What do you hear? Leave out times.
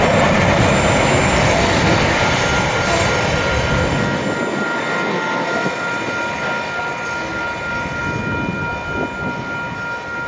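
Container wagons of a freight train rolling past close by with a heavy rumble and wheel clatter on the rails.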